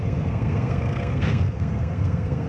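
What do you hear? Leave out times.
Steady road noise from riding in an open vehicle: an engine running with heavy wind rumble on the phone's microphone.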